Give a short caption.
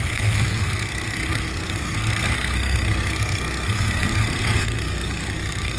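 Onboard sound of a go-kart racing: the kart's engine running under way with heavy wind buffeting on the camera microphone.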